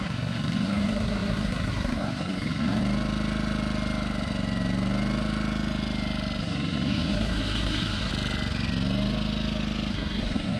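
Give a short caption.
Firman W01785 inverter generator running steadily.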